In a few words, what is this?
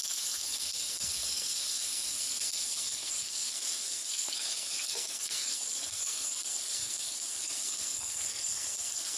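insects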